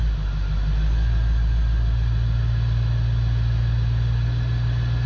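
1988 Corvette's L98 5.7-litre V8 idling steadily, just after catching on a start with no throttle. The owner takes this easy start as the sign that the new fuel pressure regulator has cured its hard starting.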